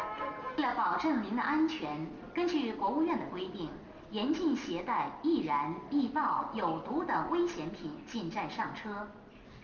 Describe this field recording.
P.A. system in a bus station in Shangdi-La, Deqen, Yunnan, China.